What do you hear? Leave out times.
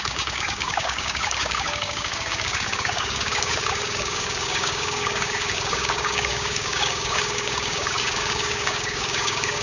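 A small motor running under a dense, gritty rattle mixed with pouring sounds.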